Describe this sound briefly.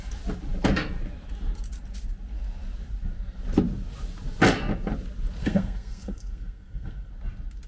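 Footsteps and scattered knocks while walking, over a steady low rumble.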